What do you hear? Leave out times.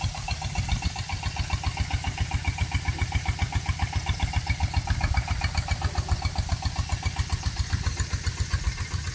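A small engine running steadily, with an even, rapid low pulse that does not change.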